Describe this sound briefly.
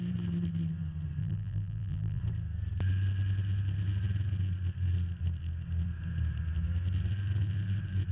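Snowmobile engine running steadily under way, heard from on board behind the windshield.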